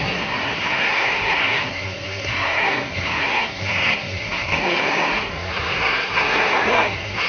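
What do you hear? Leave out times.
Bench polishing motor running with its buffing wheel pressed against an aluminium motorbike front hub brake plate, the rubbing sound rising and dipping again and again as the part is turned and pressed on and eased off over a steady motor hum.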